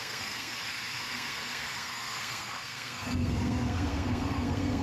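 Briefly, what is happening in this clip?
Riding in an auto-rickshaw: a steady hiss of wind and road noise.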